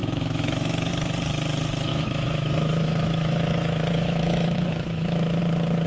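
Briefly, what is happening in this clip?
Motorcycle engine running steadily while riding, heard from on the bike.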